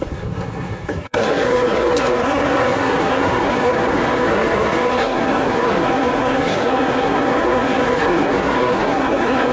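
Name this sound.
husk shredder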